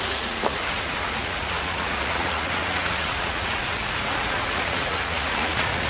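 Steady rush of wind and water on the deck of a sailing catamaran under way, with a single click about half a second in.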